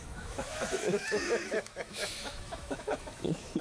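People chuckling and laughing in short, choppy snatches, with no clear words.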